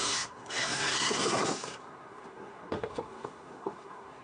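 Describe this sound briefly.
Cordless drill fitted with a step drill bit, running in about five short bursts as it bores an 8 mm hole through a small bottle cap held in a wooden block. A few sharp knocks and clicks come before and after the drilling.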